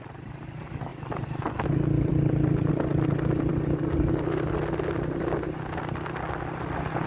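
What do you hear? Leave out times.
Small motorcycle engine running steadily under way, with wind rushing over the microphone.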